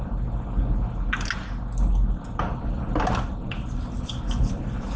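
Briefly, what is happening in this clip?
Stopped car's cabin with a steady low hum, broken by scattered small clicks and taps of things being handled.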